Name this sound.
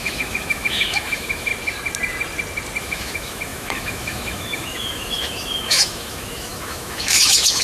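starling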